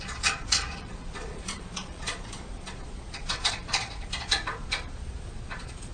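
Irregular light metallic clicks and taps of hand work on a bicycle in a repair stand, around its rear brake, with small clusters about half a second in and again around three and a half to four and a half seconds in.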